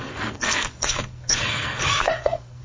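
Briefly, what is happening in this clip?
Power drill turning a 1.5-inch hole saw through the plastic top of a fuel tank.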